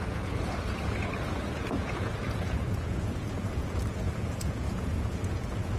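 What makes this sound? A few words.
campfire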